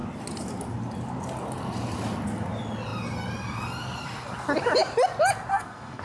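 Steady low rumble of city street traffic. Near the end comes about a second of short, rising vocal whoops.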